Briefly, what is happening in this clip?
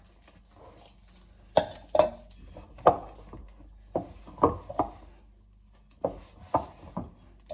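Hand mixing flour and water into dough in a glass bowl.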